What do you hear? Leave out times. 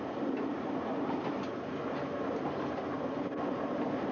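A 1927 Standard stock electric train, ex-London Underground, running steadily along the line, heard from the driving cab: a continuous rumble and low hum, with the wheels clicking irregularly over rail joints.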